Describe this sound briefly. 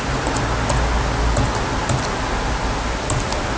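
Typing on a computer keyboard: faint, irregular keystroke clicks as a short word is entered.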